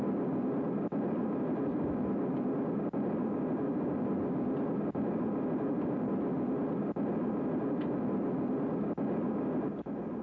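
Steady jet airliner cabin noise, dipping briefly about every two seconds, and a little quieter near the end.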